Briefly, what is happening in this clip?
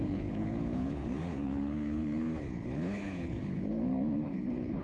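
Motocross bike engine heard on board while racing a dirt track, its pitch rising and falling over and over as the rider opens the throttle and shifts.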